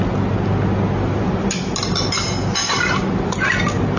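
A metal fork clinking and scraping against a ceramic plate and a glass mixing bowl as mashed banana is scraped off into the bowl, a quick run of sharp clinks starting a little under halfway in, over a low steady hum.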